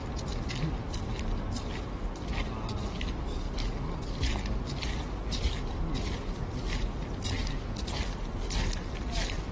Fußgängerbrücke an der Sonnenburger Straße, Unnamed Road, Berlin, Deutschland - S-bahn bridge
Listening to the city In the middle of the small S-Bahn pedestrian bridge late at night.